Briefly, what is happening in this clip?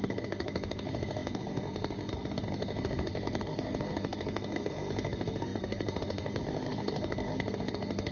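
Robin NB351 two-stroke brush cutter engine revving rapidly up and down.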